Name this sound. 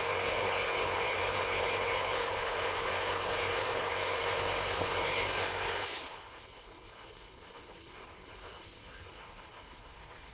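machine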